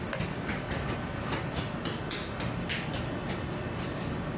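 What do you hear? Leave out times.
A pastry brush dabbing and knocking against glazed bread loaves on a perforated metal tray, making irregular light taps and clicks over a steady kitchen hum.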